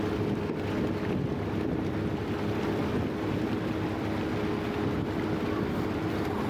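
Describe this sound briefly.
Fishing boat's deck machinery running with a steady hum, with wind buffeting the microphone and a few scattered knocks from net handling.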